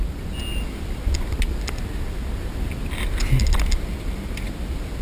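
Handling noise: faint scattered clicks and knocks, with a quick run of several clicks about three seconds in, over a low rumble.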